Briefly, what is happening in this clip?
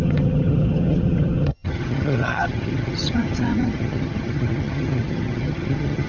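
Road and engine noise inside the cabin of a moving Ford Escape SUV, a steady low drone with hum.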